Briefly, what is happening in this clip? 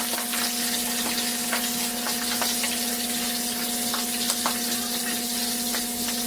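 Bangus (milkfish) frying in oil in a wok: a steady sizzling hiss with a few faint ticks, over a steady low hum.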